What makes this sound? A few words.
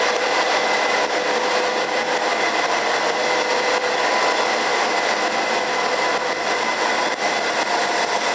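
train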